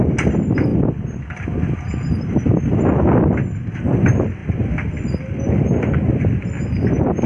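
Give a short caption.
Wind rushing over the phone's microphone while riding.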